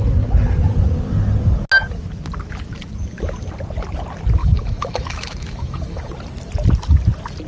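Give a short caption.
Kayak paddling on calm water: a double-bladed paddle dipping and splashing at irregular intervals, with drips, over a low wind rumble on the microphone.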